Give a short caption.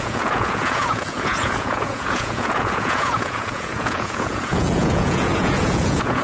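Wind buffeting the microphone and water rushing and spraying around a jet ski riding at speed over choppy sea.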